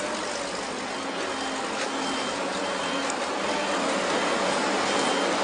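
Heavy earthmoving machinery running steadily, with a faint high beep repeating about once a second, like a backup alarm.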